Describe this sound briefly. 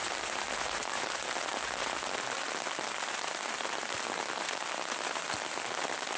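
Steady rain falling, an even hiss of many small drops.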